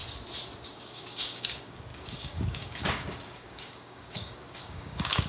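Plastic snack wrappers crinkling and rustling as they are handled, in repeated short bursts, with louder rustles about two and a half and five seconds in.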